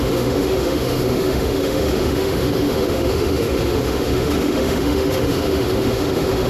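Steady mechanical hum with a low rumble, unchanging throughout, with a few faint clicks.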